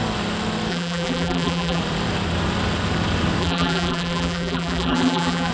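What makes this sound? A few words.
drone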